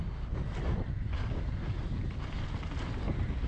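Steady wind rushing over a helmet-mounted GoPro's microphone while a mountain bike rolls across dirt, with a few faint knocks from the bike around the middle.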